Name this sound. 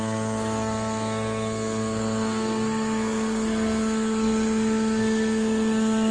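roll forming machine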